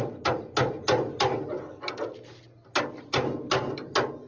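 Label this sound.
hammer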